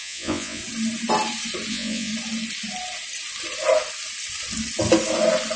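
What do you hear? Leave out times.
Half-boiled potato slices tipped into a pan of frying onions and stirred in with a spatula: a soft, steady sizzle with scattered scrapes and taps of the spatula against the pan.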